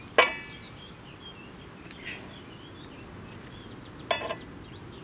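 Small birds chirping and twittering over a steady outdoor hiss, broken twice by a sharp ringing clink, about half a second in and again near the end, the first one louder.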